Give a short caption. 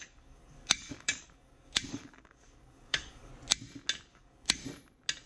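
A large hammer striking a cam bearing installer tool, driving a camshaft bearing into the cam bore of an aluminum LS engine block.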